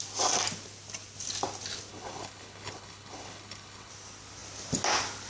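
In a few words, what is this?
dog sniffing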